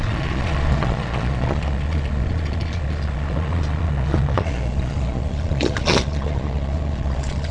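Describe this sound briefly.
Road and wind noise from a small boat towed on its trailer: a steady low drone from the tow vehicle with scattered knocks and rattles.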